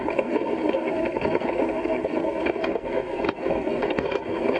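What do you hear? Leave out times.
Hay rake rattling and clattering steadily as it is pulled through the field, its tines and frame shaking as it rakes hay.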